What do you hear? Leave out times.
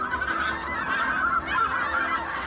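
A large flock of snow geese calling overhead: a dense, continuous chorus of many overlapping calls with no break.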